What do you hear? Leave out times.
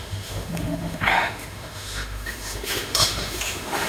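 Close-up eating sounds: chopsticks and a spoon clicking against bowls and a rice pot.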